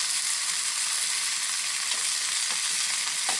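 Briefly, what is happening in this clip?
Pork steak frying over a small twig-stove fire: a steady sizzle with a few faint pops.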